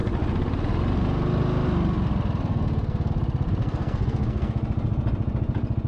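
Racing riding mower's engine, just rope-started on its top pulley, running: the revs rise and fall over the first couple of seconds, then settle into a steady, pulsing idle.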